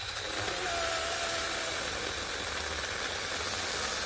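Prodcyc 36V cordless electric mini chainsaw switched on and running steadily, its chain cutting through a shrub branch about two inches thick, the size at which this saw starts getting choked up.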